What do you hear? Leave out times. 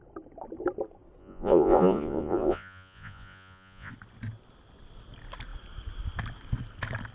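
Turbulent whitewater of a breaking wave churning around an action camera held underwater: muffled rushing and bubbling in irregular surges, with scattered knocks.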